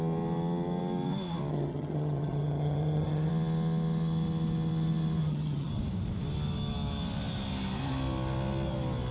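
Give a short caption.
Pit bike's single-cylinder four-stroke engine at race pace: its note repeatedly climbs under hard acceleration and drops sharply at gear changes and when rolling off the throttle into corners.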